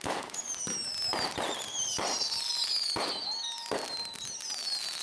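Aerial fireworks bursting: a string of about seven sharp bangs at uneven gaps, overlapped by several high whistles that each fall in pitch.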